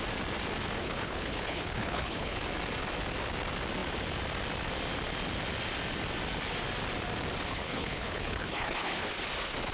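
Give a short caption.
A 125cc two-stroke kart engine running hard on track, its pitch rising and falling as the kart accelerates and slows, with wind buffeting the microphone.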